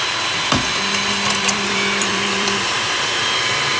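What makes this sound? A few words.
machine hum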